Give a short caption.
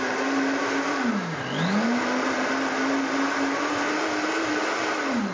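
Harrexco high-speed countertop blender running at speed, its motor pitch steady under a dense whirring.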